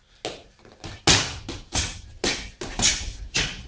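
Boxing gloves smacking into focus mitts in a quick, uneven run of punches, about eight in all, starting about half a second in; the loudest comes about one and a half seconds in.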